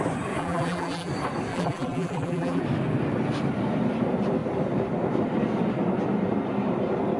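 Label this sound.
steam train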